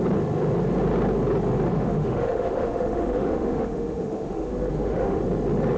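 Steady low rumble of a missile blowing up in the air shortly after launch, with no sharp bang.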